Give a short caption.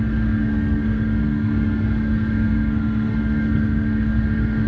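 Boeing 757-300 turbofan engines heard from inside the cabin during the climb after takeoff: a loud, steady drone with a deep hum and a higher whine over a low rumble.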